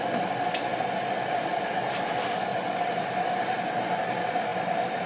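Hot oil sizzling steadily in a large iron karahi as jalebi batter is piped in and deep-fries, over a steady hum.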